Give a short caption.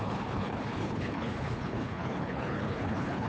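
Hong Kong double-decker electric tram running along the street, heard from on board, with street traffic around it.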